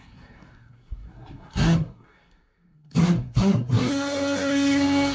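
A few short, sharp noises, then a cordless drill spins up about three and a half seconds in with a short rising whine and runs at a steady speed, its bit boring into the drywall.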